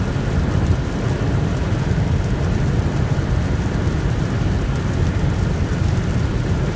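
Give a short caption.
Steady noise of heavy storm rain and wind on a car driving through a thunderstorm, heard from inside the cabin, with a deep rumble underneath.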